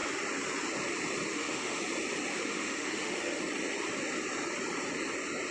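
Steady rushing and churning of water in the wake of a fast ferry running at about 30 knots.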